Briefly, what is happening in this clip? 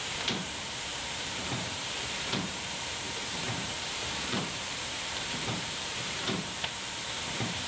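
Steam hissing steadily as it vents from the pipework above a Cornish boiler in steam.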